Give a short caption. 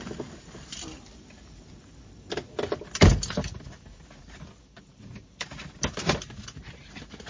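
A dog left alone in a parked car moving about: rattles and knocks against the seats and door.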